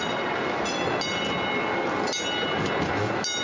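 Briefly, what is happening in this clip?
Small amusement-park train ride rolling along its track, with irregular sharp clacks from the wheels over a steady, loud background noise.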